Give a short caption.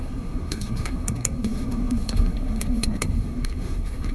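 Ratchet head of a click-type torque wrench clicking in quick, irregular runs as it turns the bolts of a clutch pressure plate against the flywheel.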